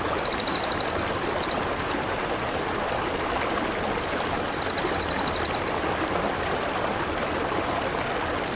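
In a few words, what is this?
crested jay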